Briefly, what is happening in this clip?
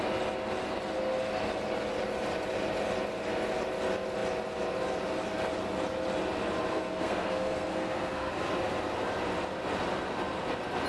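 T2120 deep hole drilling machine running under power.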